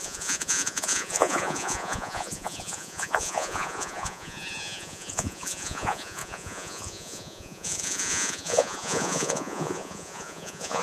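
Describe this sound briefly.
Paddle strokes in the water, with irregular knocks of the paddle against the side of a small boat.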